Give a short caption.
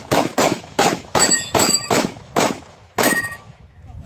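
Freedom Gunworks 9mm Major Open-class competition pistol firing about twenty shots in fast strings.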